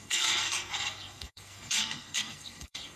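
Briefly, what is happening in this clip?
Wicker strands of a woven back basket scraping and rustling in short bursts as the basket is repaired by hand.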